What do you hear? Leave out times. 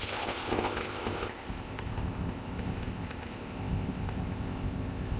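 Mountain bike rolling down a snow-covered trail: a steady rush of tyre noise over packed snow and wind on the microphone, with a few small clicks from the bike.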